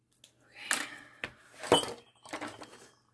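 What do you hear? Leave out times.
Clicks, knocks and rustling of makeup containers and brushes being picked up and handled.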